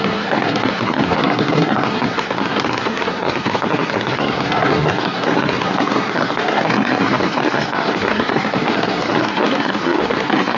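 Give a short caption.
Rain falling steadily, with many individual drops striking close by.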